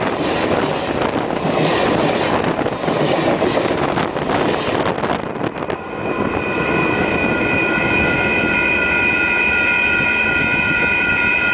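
A Caltrain Baby Bullet train passes directly over a camera lying between the rails: a loud rush of wind gusts and wheel rumble that ends about five and a half seconds in. Then a steady ringing of bells, several pitches at once, carries on.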